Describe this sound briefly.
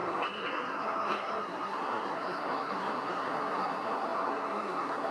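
Steady roar of jet airliner engines at the runway during landing.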